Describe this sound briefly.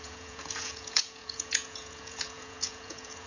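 Close-up eating sounds of braised pig's trotter: wet chewing, sucking and lip smacks, with scattered sharp clicks from chopsticks and the plate. A faint steady hum sits underneath.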